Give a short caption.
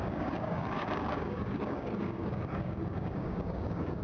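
Jet aircraft engine noise on a flight line.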